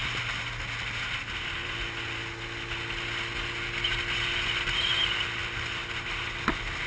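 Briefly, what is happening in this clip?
Sport motorcycle engine running at a steady cruise, with wind rushing over the microphone.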